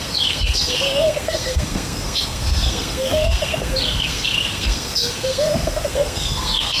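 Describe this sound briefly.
Birds calling faintly: a steady stream of quick, high, downward chirps.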